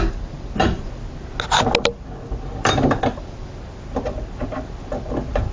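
Metal clanks and clicks from a steel bench vise being loosened by hand to release a head bolt. There are several sharp knocks, the loudest a close pair a little over one and a half seconds in, then lighter clicks.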